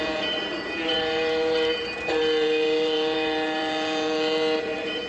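Lionel O gauge model diesel locomotive's onboard sound system blowing a multi-note air horn: a blast that ends about half a second in, a short blast, then a long blast of about two and a half seconds, over the rumble of the model running on three-rail track.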